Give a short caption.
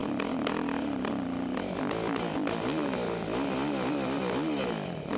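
2006 Yamaha YZ450F's four-stroke single-cylinder engine running under changing throttle while riding, its pitch rising and falling as the rider rolls on and off.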